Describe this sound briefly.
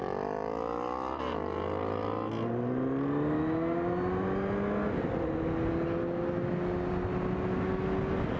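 1999 Kawasaki ZX-9R Ninja's inline-four engine accelerating hard through the gears.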